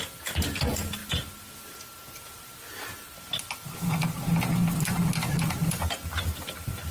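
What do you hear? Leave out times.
Sharp metallic clicks and clatter from handling a dial indicator's magnetic-base holder as its arm is set and clamped.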